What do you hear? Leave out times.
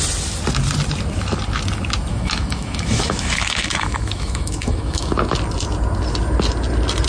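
A cat crunching and chewing dry kibble.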